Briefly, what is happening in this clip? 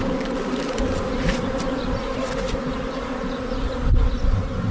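Honeybees buzzing around an open hive, a steady hum, with some low rumbling from handling the hive.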